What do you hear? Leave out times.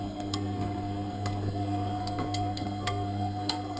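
Front-loading washing machine in the wash phase of a cottons 60 °C programme, the drum turning with the load tumbling. A steady motor hum runs throughout, with scattered light clicks and taps from the tumbling laundry.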